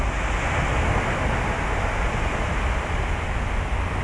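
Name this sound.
ocean waves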